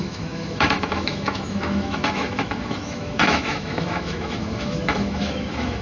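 Handling noises of rod-repair work: small clicks and taps, with two sharp knocks, one about half a second in and one about three seconds in, as things are set down or picked up. A few faint, short, high squeaks are heard between them.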